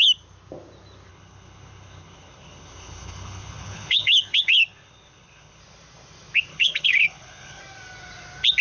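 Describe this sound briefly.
Red-whiskered bulbul singing.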